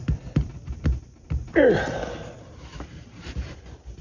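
A man's strained grunt of effort, falling in pitch, about two seconds in, as he forces a CA-glued 3D-printed part by hand trying to break the glue joint. A few light knocks of the plastic part come before it.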